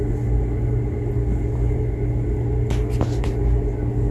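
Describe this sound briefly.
A steady low hum.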